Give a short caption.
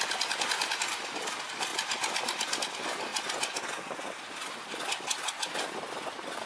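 Inboard engine of a wooden river boat running, with a rapid, even knocking beat, its cooling water spouting from the hull.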